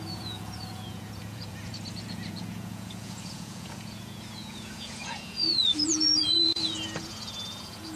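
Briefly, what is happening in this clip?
Greater prairie-chickens on a lek.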